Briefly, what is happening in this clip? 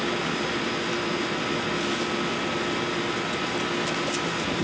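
Window air conditioner running with a steady hum and a few held tones.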